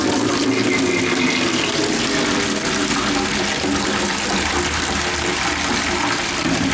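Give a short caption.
Water running steadily, easing off slowly.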